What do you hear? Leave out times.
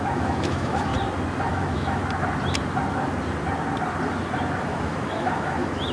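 Outdoor background.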